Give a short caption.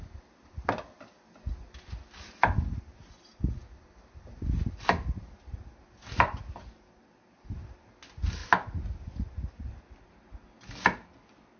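Chef's knife chopping onions on a wooden cutting board.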